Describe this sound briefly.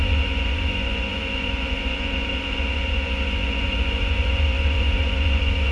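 Steady flight-deck noise of an Airbus A319 climbing after takeoff: a deep rumble of airflow and engines with several steady hums and a higher whine above it.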